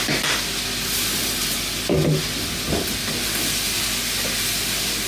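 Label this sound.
wok frying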